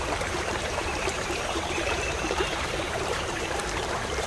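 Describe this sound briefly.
Mountain river flowing: a steady rush of water, full of small splashes and trickles.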